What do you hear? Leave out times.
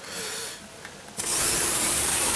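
Electric motor and gear train of a motorized Lego Technic 42007 moto cross bike whirring as the bike drives across a wooden floor. It runs in bursts.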